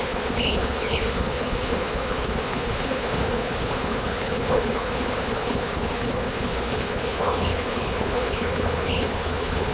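A swarm of honey bees buzzing in a steady, even hum.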